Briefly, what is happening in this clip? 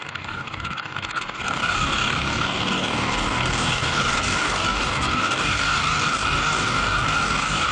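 Motorcycle engine running while riding, heard from the bike with wind and road noise.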